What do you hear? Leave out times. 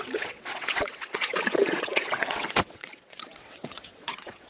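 A hooked flounder splashing in shallow water as it is dragged up onto the bank.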